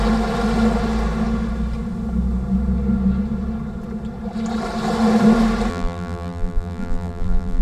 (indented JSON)
{
  "title": "Galatas, Crete, in the tube",
  "date": "2019-05-02 14:20:00",
  "description": "a tube for rainwater in concrete",
  "latitude": "35.51",
  "longitude": "23.96",
  "altitude": "3",
  "timezone": "Europe/Athens"
}